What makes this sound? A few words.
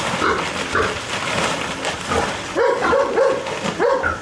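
pig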